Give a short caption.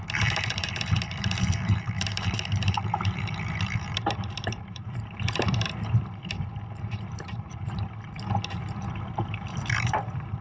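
Fat bike riding over a snow-covered trail, heard from a camera mounted on the bike. The tyres roll and crunch in the snow under a steady low rumble, and the bike rattles and clicks throughout.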